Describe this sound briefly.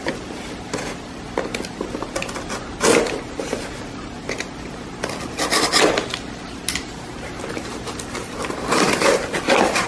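Utility knife slitting the packing tape along the seams of a small cardboard shipping box: quiet scraping and cutting broken by a few sharp knocks and taps of the cardboard.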